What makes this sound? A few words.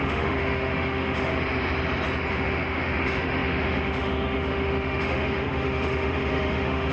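excavator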